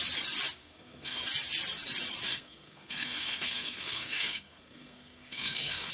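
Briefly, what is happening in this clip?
Electric bench grinder grinding a forged steel cleaver blade.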